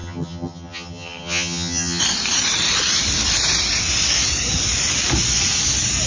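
Aerosol can of washable spray paint hissing steadily as it is sprayed onto a car's body, starting about one and a half seconds in, with a few light clicks before it.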